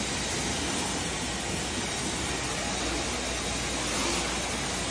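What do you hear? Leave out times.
High-pressure water jet from an AR630-TSS hot-water pressure washer spraying against the metal walls of a kitchen exhaust hood. It is a steady rushing spray, rinsing off foamed degreasing chemical and grease.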